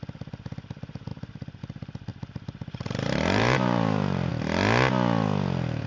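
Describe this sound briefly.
Honda Monkey mini bike's single-cylinder four-stroke engine with an NHRC aftermarket exhaust, idling and being revved again and again. Each rev rises and falls in pitch, mostly in short blips.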